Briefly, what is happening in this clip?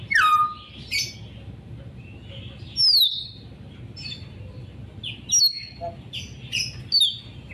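Sulawesi myna (raja perling) calling loudly: a varied run of short whistles, upward and downward sweeps and harsh chattering notes.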